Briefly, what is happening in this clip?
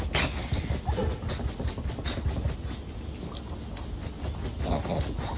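Pug breathing noisily and snorting close to the microphone.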